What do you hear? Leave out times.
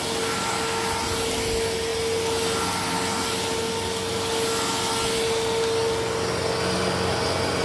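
Hoover Fusion cordless stick vacuum with a 50-watt powered brush head running steadily over carpet. Its motor holds one steady tone over the rush of air.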